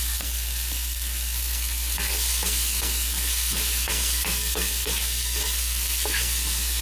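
Diced bell pepper, onion and tomato frying in a pan with a steady sizzle. From about one and a half seconds in, a utensil clicks and knocks against the pan as the vegetables are stirred.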